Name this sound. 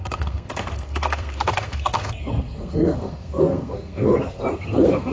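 dog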